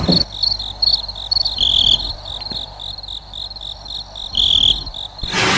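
Crickets chirping in a steady, regular pulse of short high chirps, a few a second. Near the end a louder rustling noise comes in over them.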